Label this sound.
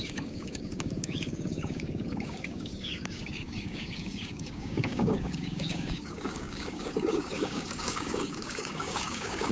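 water splashing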